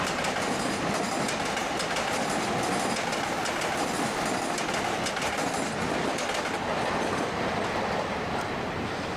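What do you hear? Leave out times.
An approaching electric train: a whine rises in pitch as it gets closer.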